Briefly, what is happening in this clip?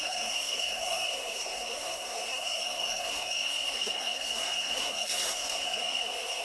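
Powered-on JGAurora A-3 Prusa i3 3D printer idling in change-filament mode: a steady high electrical whine with fan hum.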